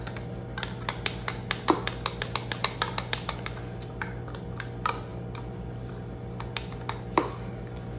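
Wooden stir stick clicking and tapping against a plastic pouring pitcher as mica is stirred into soap batter: an irregular run of light clicks, over a steady low hum.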